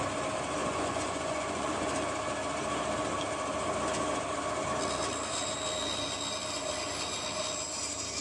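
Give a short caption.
Band saw starting abruptly and running with a steady hum.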